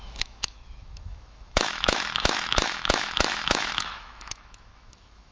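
Beretta 21A .22 LR pistol firing a quick string of about seven shots, roughly three a second, then stopping. A few faint clicks come before and after the string.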